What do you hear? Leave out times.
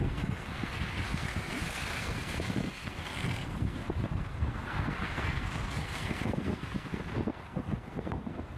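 Strong wind buffeting the microphone.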